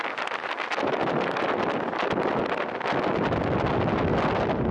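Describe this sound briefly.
Wind buffeting the microphone from a moving car, over road noise.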